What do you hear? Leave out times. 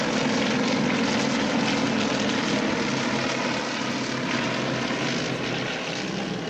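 A formation of single-engine propeller aircraft flying past, their piston engines and propellers running loud and steady.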